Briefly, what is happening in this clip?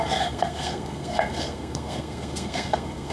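Kitchen knife dicing raw potato on a wooden cutting board: about seven sharp taps as the blade strikes the board, unevenly spaced.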